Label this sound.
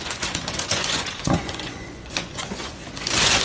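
plastic bag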